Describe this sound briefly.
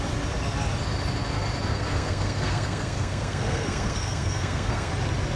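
Heavy diesel machinery running steadily: the engine of a truck-mounted crane hoisting a steel bridge beam.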